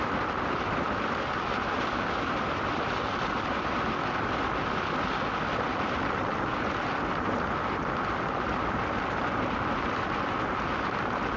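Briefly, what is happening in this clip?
DN ice boat under way at speed: a loud, steady rush of its steel runners on the ice mixed with wind noise, with a constant hum running through it.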